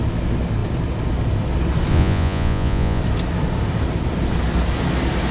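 Steady low rumble and hiss heard inside a car in a rainstorm: the car's engine and road noise, with rain and wind on the body and windshield.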